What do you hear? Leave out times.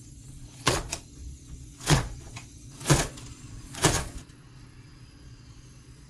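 Kitchen knife cutting sausage on a cutting board.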